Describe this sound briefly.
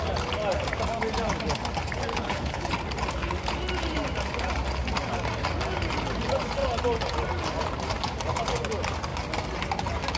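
Hooves of a group of Camargue horses clip-clopping at a walk on a paved street, with people talking close by.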